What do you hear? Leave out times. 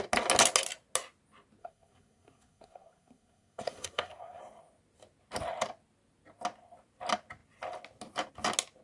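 Irregular small clicks, taps and rubbing from fingers handling a Siku toy fire-brigade work boat while fitting its hose nozzle and reel, with short quiet gaps between.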